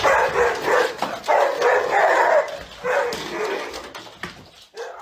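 A dog making a run of drawn-out, whining barks over the first three seconds, then fainter calls that stop about two-thirds of the way through.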